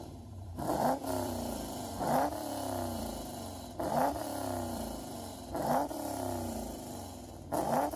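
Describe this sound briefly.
2014 Chevrolet Camaro SS's 6.2-litre V8 idling through a full aftermarket exhaust with a Sirrush stainless steel muffler.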